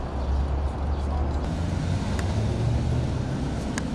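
Street traffic noise: a steady low rumble of passing vehicles under a general city hiss, with a faint click about halfway through and another near the end.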